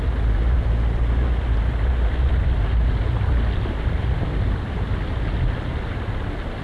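Wind buffeting the microphone outdoors: an uneven low rumble that eases off toward the end, over a steady hiss.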